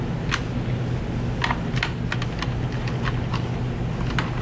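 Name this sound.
laptop case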